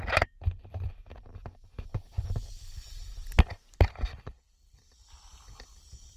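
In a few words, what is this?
camera handling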